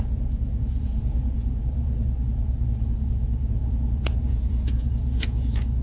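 2022 Jeep Wagoneer's 5.7-litre Hemi V8 idling, a steady low hum heard from inside the cabin, with a few faint light clicks.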